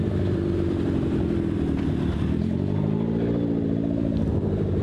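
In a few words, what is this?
car engine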